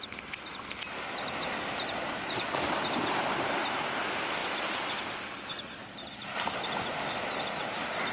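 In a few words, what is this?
tern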